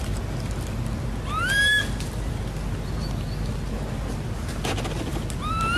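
Two short, high calls, each rising in pitch and then levelling off, about half a second long and some four seconds apart, over faint outdoor background.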